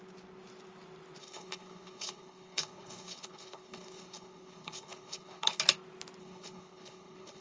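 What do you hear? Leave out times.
Scattered light clicks and taps of hands working stone-powder clay, a plastic ruler and a craft knife on a plastic-covered board.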